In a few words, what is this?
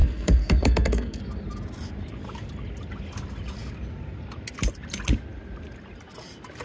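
boat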